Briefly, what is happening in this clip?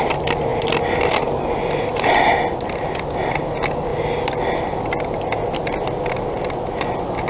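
Light clicks, knocks and scrapes of a metal camera tripod being handled and its legs spread and set down.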